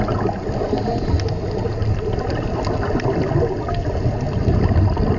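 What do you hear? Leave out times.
Muffled underwater noise with bubbling and gurgling from scuba divers' exhaled air.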